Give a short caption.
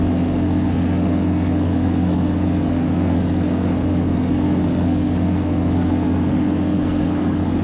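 Large diesel engine of an open-frame 380 kVA generator set running steadily at close range.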